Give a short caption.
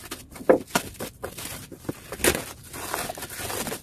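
Black plastic shipping bag being cut open with scissors and torn away from a cardboard box, the plastic crinkling and tearing in a run of irregular crackles.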